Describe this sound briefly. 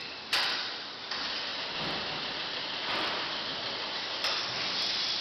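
Heavy-duty power hide puller working: its motor, gearbox and chain-driven roller drag a beef hide off the carcass.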